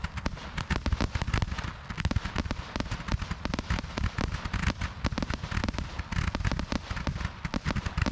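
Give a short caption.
A 268-shot barrage candle firing.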